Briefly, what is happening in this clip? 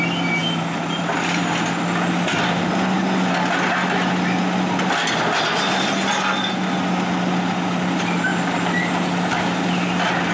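Diesel engine of a Heil Durapack 7000 automated side-loading garbage truck idling.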